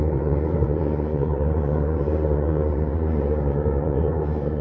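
Helicopter flying over, its rotor and engine making a steady low drone.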